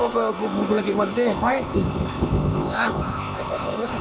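Motorcycle engine running steadily while being ridden, with wind buffeting the microphone, under voices talking.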